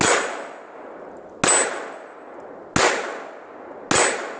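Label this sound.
pistol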